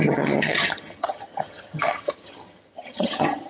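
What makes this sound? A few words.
paper handling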